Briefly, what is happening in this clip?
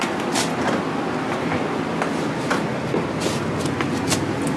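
Rustling and scattered light clicks and taps of a handheld phone being jostled and handled, over a steady hiss.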